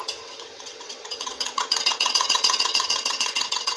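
Raw eggs being beaten with a metal spoon in a small steel bowl: rapid, ringing clinks of spoon on bowl, starting about a second in and growing louder and denser.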